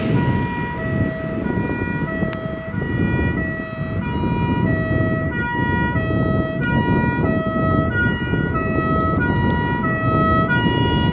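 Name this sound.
fire truck siren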